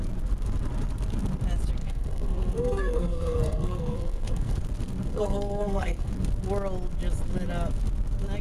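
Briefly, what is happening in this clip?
Steady low road and engine rumble inside a moving car's cabin, with voices talking over it.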